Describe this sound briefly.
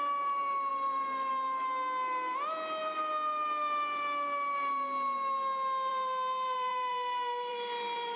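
Federal Q2B mechanical siren on a fire engine, spun up repeatedly.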